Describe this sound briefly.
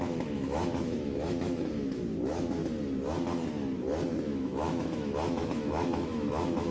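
Several sport motorcycles revving their engines over and over, the overlapping engine notes sweeping up and falling back.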